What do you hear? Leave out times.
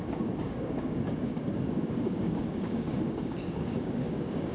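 A train running past.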